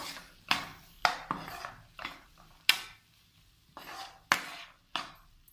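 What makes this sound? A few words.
spoon and pan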